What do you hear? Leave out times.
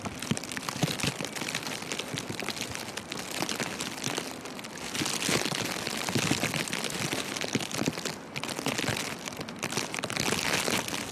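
Footsteps crunching in fresh snow.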